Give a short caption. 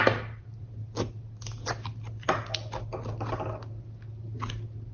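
Glitter slime being opened and handled.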